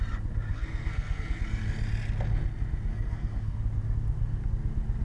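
The electric motor and gears of a BoLink BoKart RC pan car whining as it drives, the pitch wavering with speed and fading after about two seconds as the car moves away, over a low, pulsing rumble.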